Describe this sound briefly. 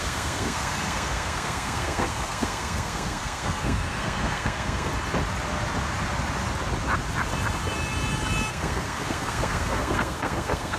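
Floodwater rushing steadily over a road, with gusts of wind buffeting the microphone.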